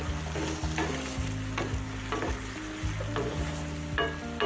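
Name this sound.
frying pan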